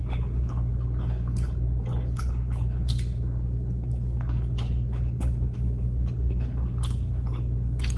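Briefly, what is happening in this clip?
Close-up chewing of a McDonald's Prosperity chicken burger with black pepper sauce and a soft bun: irregular wet mouth clicks and smacks.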